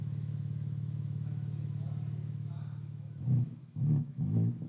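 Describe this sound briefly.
BMW M4 G82's S58 twin-turbo straight-six idling through its exhaust with both exhaust valves held open by an aftermarket valve controller.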